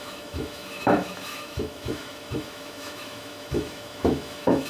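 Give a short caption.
Wooden rolling pin knocking and clacking against a countertop while roti dough is rolled out and turned, an irregular run of sharp knocks with a few much louder ones.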